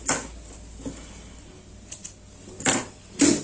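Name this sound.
sewing machine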